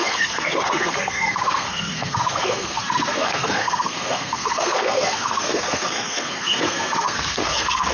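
Hooves of sambar deer splashing as they wade through shallow water, over a steady chorus of short chirping calls repeating several times a second.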